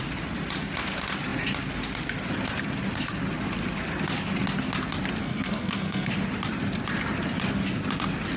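Automatic flow-wrap packing machine running as it wraps wooden spoons in plastic film. A steady motor hum carries a quick, slightly uneven series of sharp mechanical clacks, about two or three a second.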